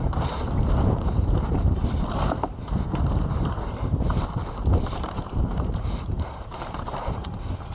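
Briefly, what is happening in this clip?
Mountain bike ridden fast down a dirt singletrack trail: wind buffeting the action-camera microphone and tyres rumbling over the ground, with frequent clicks and knocks from the bike rattling over bumps.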